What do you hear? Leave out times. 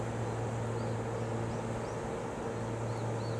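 JR West 227 series electric train standing at a platform.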